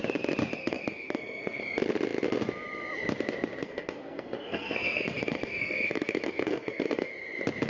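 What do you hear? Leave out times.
Aerial fireworks going off in quick succession, a dense run of bangs and crackles.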